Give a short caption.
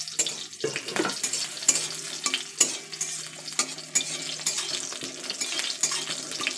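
Whole cumin seeds and green chillies crackling and sizzling in hot oil in a wok, with a spatula stirring and scraping in the pan.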